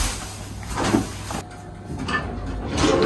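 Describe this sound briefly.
Kitchen handling noises: a series of knocks and rustles from people moving about and handling doors and things, over a steady low hum.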